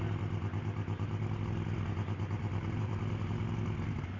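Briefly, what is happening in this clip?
Unlimited super stock pulling tractor engine running with a steady, pulsing note.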